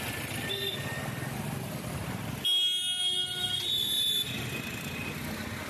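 Road traffic: vehicle engines running close by, with a short horn toot near the start and a longer horn blast about three seconds in that lasts over a second.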